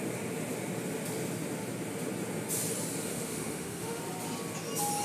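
Automatic car wash heard from inside the car's cabin: water spray and cloth curtain strips washing over the glass and body above a steady machinery rumble. A sharper hiss of spray starts about two and a half seconds in, and another near the end.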